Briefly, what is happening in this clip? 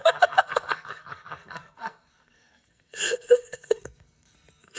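A person laughing hard in a fast, high-pitched run of ha-ha pulses.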